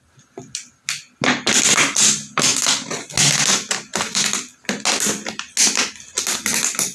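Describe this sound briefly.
Empty plastic water bottle being cut with a utility knife, the thin plastic crackling in short irregular bursts as the blade works around it and the bottle is held down.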